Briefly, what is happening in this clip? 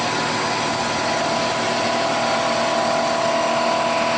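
Rottler S85A surfacing machine running, its spindle turning a cutter across the deck face of an aluminum cylinder head on a rough cut. It gives a steady machine whine with several held tones.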